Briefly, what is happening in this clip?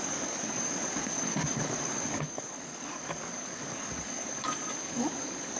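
Insects droning steadily at a high pitch. A few knocks and rustles of handling sound over it.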